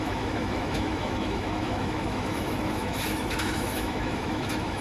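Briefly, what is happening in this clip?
Fire apparatus diesel engine idling steadily.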